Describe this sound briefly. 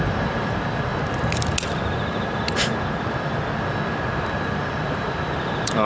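Steady wind noise on the microphone.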